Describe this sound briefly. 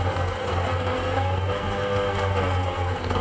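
Speedboat engine running under way.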